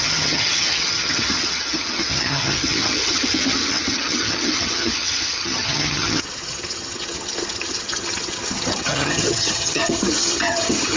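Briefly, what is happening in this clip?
Sliced onions, green chillies and ginger-garlic paste sizzling in hot oil in a metal pot while a spatula stirs and scrapes through them.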